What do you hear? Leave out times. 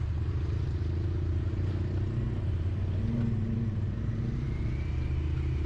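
Off-road vehicle engine running steadily at low trail speed over a rough, muddy track, with a few knocks and clatters from the bumpy ground.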